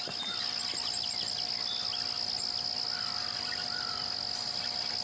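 Insects trilling in one unbroken high, steady note, with a few short bird chirps and a couple of faint clicks in the first two seconds.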